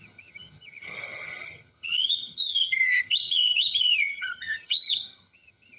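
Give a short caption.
Oriental magpie-robin (kacer) singing.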